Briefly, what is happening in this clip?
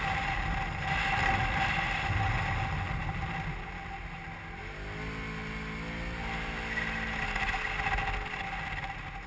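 Polaris XP 1000 side-by-side's parallel-twin engine heard from inside the open cab, its revs rising and falling with the throttle over the dunes.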